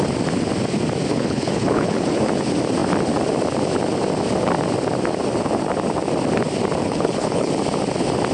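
Strong wind buffeting the microphone: a loud, steady rumble that masks everything else.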